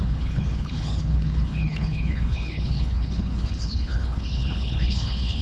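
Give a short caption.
Songbirds singing short, repeated phrases over a steady low outdoor rush.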